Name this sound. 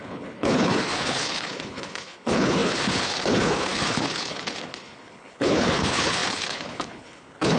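firework cake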